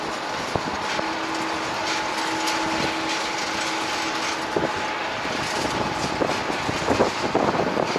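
Steady jet airliner engine noise: a constant even wash with a faint steady hum, and a few short knocks near the end.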